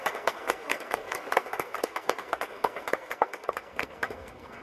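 Audience applauding, many hands clapping, the clapping thinning out near the end.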